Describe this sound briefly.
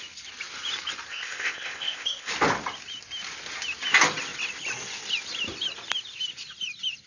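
Chickens clucking, with many short high chirps, amid loud rustling and knocking as plastic sacks are moved about.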